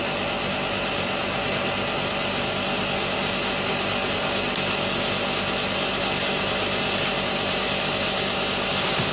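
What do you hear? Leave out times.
Steady electrical hum and hiss with no speech.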